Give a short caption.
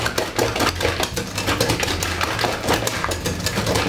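Banana cake batter being mixed in a bowl: a utensil clattering rapidly and without a break against the bowl.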